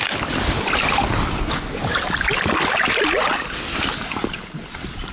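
Shallow rock-pool water sloshing and splashing as a hand moves through it among the stones, with irregular small splashes and knocks.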